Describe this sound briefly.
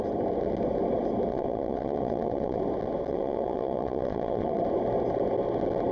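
Steady road and tyre noise heard inside a car driving at about 30 mph on a wet road, the tyres hissing through surface water, with a few faint clicks.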